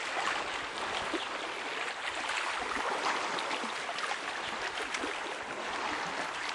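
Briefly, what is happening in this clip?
Small sea waves lapping and washing at the water's edge: a steady wash of water broken by many small splashes.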